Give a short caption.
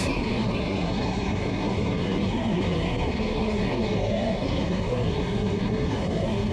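Queensland Rail NGR electric multiple unit heard from inside the passenger car while running at speed: a steady rumble of wheels on rail and the car body.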